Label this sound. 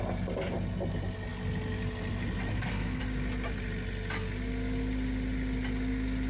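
engine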